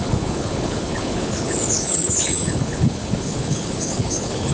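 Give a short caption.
Small birds singing several times in high, thin bursts of quick repeated notes, over a steady low rushing background.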